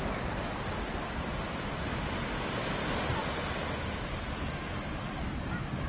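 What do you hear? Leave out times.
Fairly big ocean waves breaking and surf washing up a sandy beach: a steady rushing noise.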